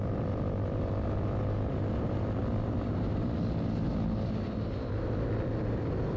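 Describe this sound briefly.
Motorcycle engines running during a group ride, loud and continuous, with the engine pitch rising and falling as riders rev and ride.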